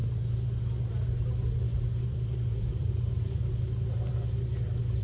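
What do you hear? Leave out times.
Steady low hum of a car's engine idling, heard from inside the cabin.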